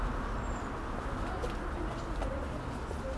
Rijeka, Croatia - Book Caffe Living Room 2
January 2017